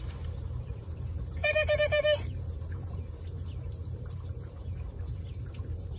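A woman's high-pitched call to hidden kittens, a quick run of syllables held on one pitch for under a second, about two seconds in, over a steady low hum.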